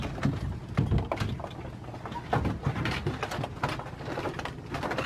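Plastic kayaks being handled on a bamboo dock: scattered knocks and scrapes, with one sharp thump about a second in.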